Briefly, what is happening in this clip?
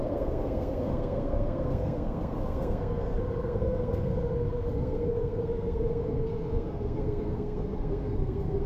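Cabin sound of an MTR SP1900 electric multiple unit running underground.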